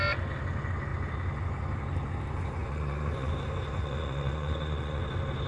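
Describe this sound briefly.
2006 Volvo truck's diesel engine idling steadily, heard from inside the cab.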